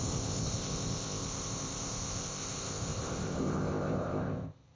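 Hot-air balloon's propane burner firing in one long, loud blast to heat the envelope, stopping about four and a half seconds in.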